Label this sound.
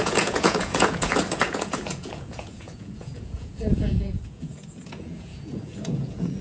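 applause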